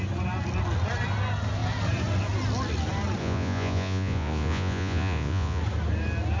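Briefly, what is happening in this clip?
Engines of small four-cylinder and V6 demolition derby cars running and revving together in a low, steady rumble, over crowd chatter.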